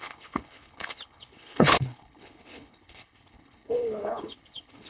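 Ducklings peeping in short, faint high chirps over a steady high insect drone. A sharp knock about two seconds in is the loudest sound, and a brief wavering call comes about four seconds in.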